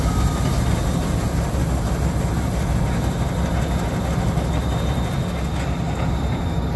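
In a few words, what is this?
combine harvester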